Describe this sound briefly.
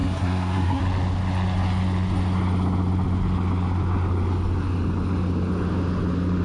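Sikorsky S-58T helicopter hovering close overhead: a loud, steady beat of its main rotor over the running turbine engine.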